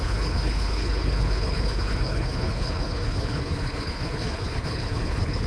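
Heavy goods truck's diesel engine running at low speed, heard from inside the cab as a steady low rumble, with a thin steady high whine over it.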